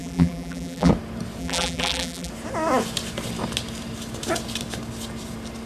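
A four-week-old puppy gives a short, wavering whimper about halfway through. Before it come a sharp thump and a smaller knock, and a few light clicks follow, over a steady low hum.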